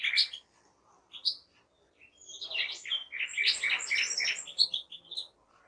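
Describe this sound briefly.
Chorus of European finches (goldfinch, greenfinch and siskin) singing. Bursts of bright twittering, short whistled notes and fast trills follow one another, with brief pauses between phrases.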